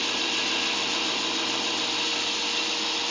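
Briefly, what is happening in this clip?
Belt grinder running with a steady hum.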